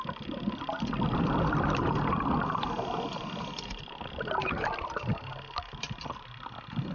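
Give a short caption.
Underwater water noise around a swimming spearfisher.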